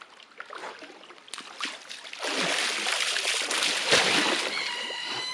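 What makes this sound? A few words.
water splashing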